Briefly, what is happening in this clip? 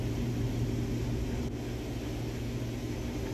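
Case IH Axial-Flow combine running steadily, a continuous engine and machinery hum, first heard from the cab while its unloading auger empties corn into a truck.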